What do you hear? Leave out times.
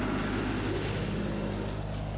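LS compact tractor's diesel engine running close by, steady.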